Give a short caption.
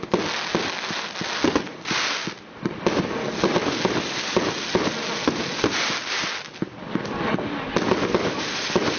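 MX1249B multi-shot fireworks cake firing shot after shot: tails launching and breaking into aerial bursts with dense crackling. There are brief lulls between volleys.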